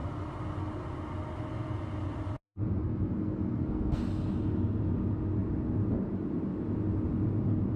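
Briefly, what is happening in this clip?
Diesel engine of a loaded log truck running with a steady drone, heard close to the camera.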